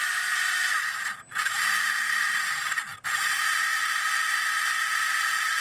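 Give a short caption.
ORCA Blitreme 3 brushless RC motor driving a load motor through a 31-tooth pinion and gear train under an automatic load test, giving a loud, steady high whine of motor and meshing gears.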